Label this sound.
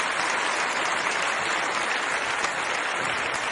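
applause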